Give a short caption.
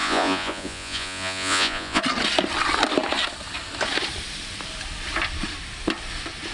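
Metal spatula stirring and scraping chunks of duck meat and curry paste around a large metal pot, a continuous wet shuffling scrape with a few sharp clanks of the spatula against the pot.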